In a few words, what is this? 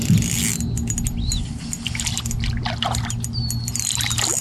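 fish splashing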